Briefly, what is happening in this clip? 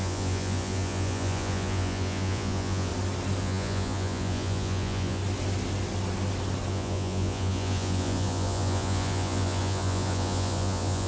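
Steady factory-floor machinery and ventilation noise: a constant low hum with a few steady tones over an even airy hiss.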